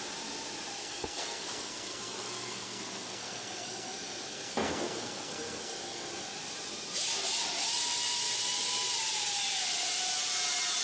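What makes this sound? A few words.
aircraft fuselage frame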